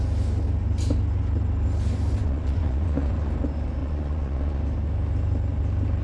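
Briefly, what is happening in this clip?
Double-decker bus running in slow traffic, heard from inside, with a steady low engine rumble and several short hisses of air brakes.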